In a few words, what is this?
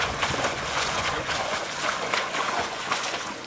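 swimming splashes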